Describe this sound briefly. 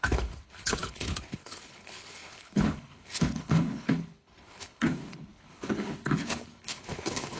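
Split firewood being stacked piece by piece into the firebox of a small steel Pomoly tent stove: repeated wooden knocks and thunks as the logs strike each other and the stove.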